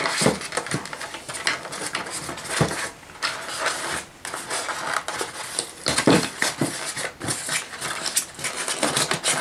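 Handling noise as a Hornby AC mains adapter and its cable are pushed back into a white foam packaging tray: irregular scrapes, rustles and light taps, with one louder knock about six seconds in.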